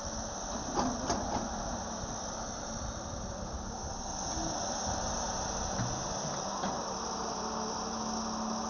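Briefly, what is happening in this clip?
John Deere 595D wheeled excavator's diesel engine running steadily under hydraulic load while it swings, dumps and digs.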